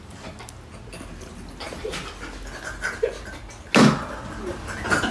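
A quiet room with faint murmuring, broken about three and a half seconds in by a single sharp crack, after which soft voices rise.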